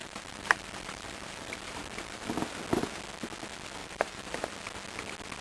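Cat eagerly eating jelly-type wet food from a bowl: irregular small wet smacks and clicks of chewing and licking, a small cluster about halfway through, over a steady hiss.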